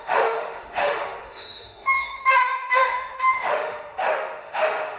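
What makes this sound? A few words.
dog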